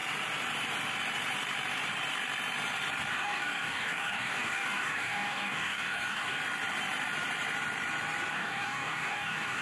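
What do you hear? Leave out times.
Universal 640 DTC tractor's diesel engine running steadily under load while it pulls a plough.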